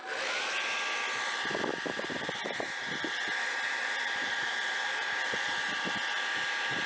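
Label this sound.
hair dryer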